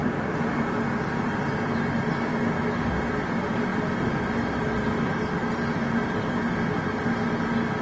Contención Island Day 83 outer northwest - Walking to the sounds of Contención Island Day 83 Sunday March 28th
The Drive Westfield Drive Parker Avenue Elgy Road Elmfield Road Oakfield Terrace
Across from a terrace of cottages
blue builders bags
of stones
Stepped back from the road
back from the wind
an olive tree sways
North East England, England, United Kingdom, 28 March 2021